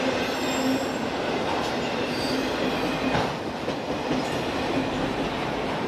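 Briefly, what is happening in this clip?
Freight train cars of a CSX mixed freight rolling past on the rails, loud and steady.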